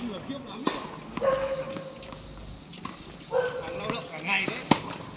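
Tennis balls struck by rackets in a doubles rally: a few sharp pops, the loudest about four and a half seconds in. Voices carry across the court, and two long calls, each held on one pitch for about a second, sound twice in the middle.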